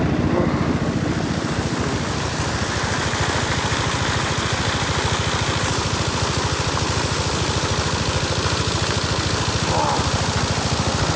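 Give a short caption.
A steady engine drone with churning water.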